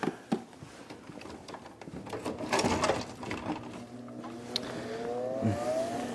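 A motor hums steadily, then rises in pitch over about three seconds as it spins up, with a few knocks and rustles from handling tools and a work light.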